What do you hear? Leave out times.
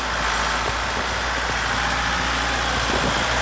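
Compact tractor's diesel engine running close by, steady for most of the time.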